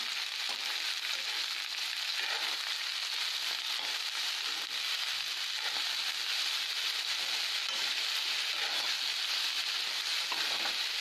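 Sliced okra frying in hot oil in a kadai, a steady sizzling hiss, with light scrapes of a spoon stirring it now and then.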